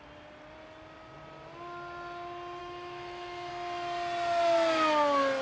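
LR-1 Racing Devil electric RC racing plane's motor and propeller whining at high speed. The pitch steps up about one and a half seconds in, the whine grows louder, and near the end it peaks and falls in pitch as the plane flies past.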